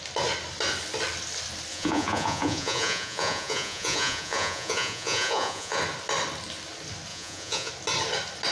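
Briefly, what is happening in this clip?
Minced garlic sizzling in hot cooking oil in a wok, being sautéed, while a metal slotted spoon stirs it, scraping and knocking against the pan many times.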